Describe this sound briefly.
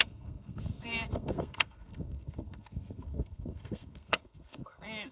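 Metal spring clamps on a 2010 Lexus IS250's engine air-filter housing being snapped shut onto the lid: a string of sharp clicks over rumbling handling noise.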